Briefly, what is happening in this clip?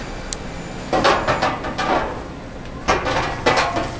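Clattering and knocking of dishes, utensils and containers being handled in a dumpling shop kitchen, over a steady low hum. The clatter comes in scattered knocks.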